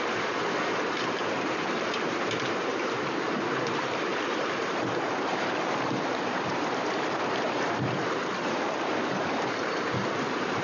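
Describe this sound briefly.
Choppy river waves splashing against a small boat's hull: a steady rush of water, with a few faint knocks now and then.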